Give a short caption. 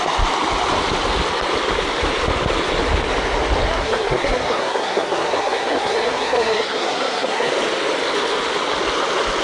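Small stream running over rock, a steady rush of water.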